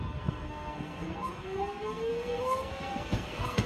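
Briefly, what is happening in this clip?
Train at a station: after an abrupt cut, its engine note rises as it picks up speed.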